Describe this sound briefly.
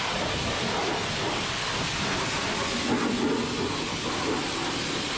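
A coin-operated pressure washer's high-pressure water jet hissing as it blasts a snowplow blade and truck front, splashing onto the wet concrete as it washes off road salt and grime.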